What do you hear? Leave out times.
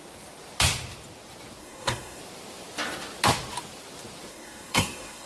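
A double bit axe chopping into a round of wet oak: three hard blows.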